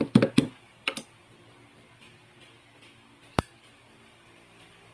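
Sharp metallic clicks and taps from handling a 1911 pistol frame and its small parts: a quick cluster of clicks in the first second, then quiet, with one sharp click about three and a half seconds in and another near the end.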